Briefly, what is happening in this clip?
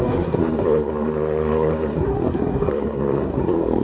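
Motorcycle engine rising and falling in pitch as the throttle opens and closes through the gears while riding, under wind noise on a helmet-mounted camera.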